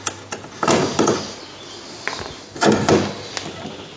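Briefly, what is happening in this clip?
Hand pop-rivet gun setting a blind rivet through a metal bracket into an aluminium panel: three squeezes of the handles.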